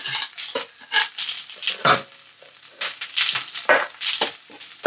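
Chef's knife scraping minced garlic off a wooden cutting board into a frying pan of sliced onions: a string of short scrapes and taps over a faint sizzle from the pan.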